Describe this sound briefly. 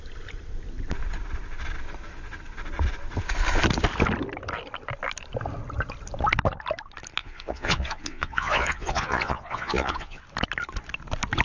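Water sloshing and gurgling around an action camera as it moves underwater and at the surface.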